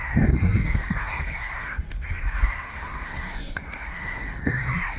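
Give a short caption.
A flock of house crows cawing without pause, many harsh calls overlapping at once as they squabble over food.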